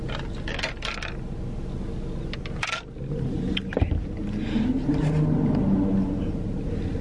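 Two sharp plastic clicks about a second apart, from a shaker bottle's flip-top cap being handled, over a steady low hum inside a car.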